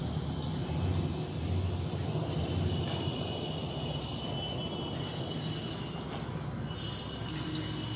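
Steady background noise: a constant high-pitched whine over a low hum, with no distinct sounds standing out.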